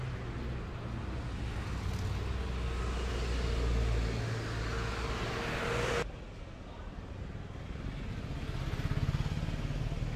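City street traffic: vehicle engines running close by, with a rising rush of road noise that cuts off abruptly about five and a half seconds in. Quieter traffic rumble follows.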